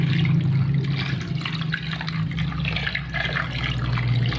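Water poured in a steady stream from a plastic jug into an aluminium pot of peeled sweet potato chunks, splashing over the potatoes as the pot fills.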